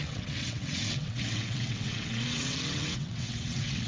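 Stock car engines running on the dirt track, one revving up and climbing in pitch through the middle before backing off just after three seconds in.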